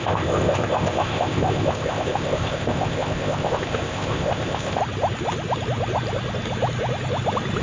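Water bubbling steadily in a rapid stream of little rising blips, with one sharp click about two and a half seconds in.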